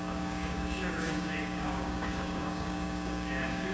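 Steady electrical mains hum, with faint, distant voices under it.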